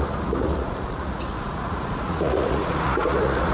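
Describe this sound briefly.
A few light clicks and taps from handling a spinning rod and reel.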